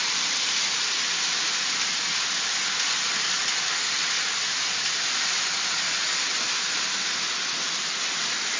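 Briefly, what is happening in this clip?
Several 1950s–60s Märklin HO model trains running together on three-rail metal track, a steady rushing whir of small wheels on the rails and AC motors.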